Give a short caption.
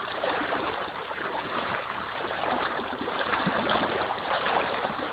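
Small waterfall pouring into a blackwater river: a faint, steady trickling and splashing of falling water.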